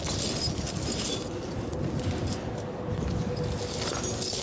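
Steel tire chains jangling and clinking as they are draped and worked over a truck's drive tire, with a few separate sharp link clinks spread through the moment.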